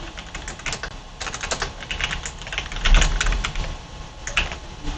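Typing on a computer keyboard: faint key clicks in short quick runs with pauses between them.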